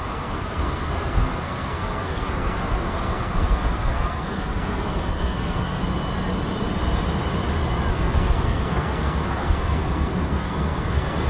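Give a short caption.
Busy city street traffic with Melbourne trams passing.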